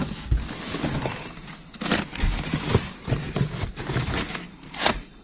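Plastic bubble-wrap packaging crinkling and rustling against a cardboard box as hands pull at the wrapped chrome grille, in irregular crackles and scuffs.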